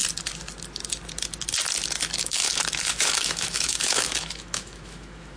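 Foil trading-card pack wrapper being torn open and crinkled by hand: a run of sharp crackles, loudest in the middle, that stops about five seconds in.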